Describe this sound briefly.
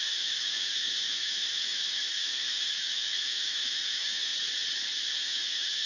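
Dense chorus of insects: a steady, high-pitched drone that holds unchanged throughout.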